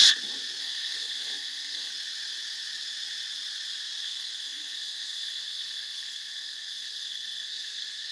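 Steady, shrill chorus of insects droning on several high pitches, with a single sharp knock about a quarter second in.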